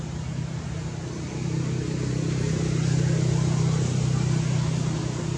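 A steady, low engine hum, like a motor vehicle running, swells louder about one and a half seconds in and eases off slightly near the end.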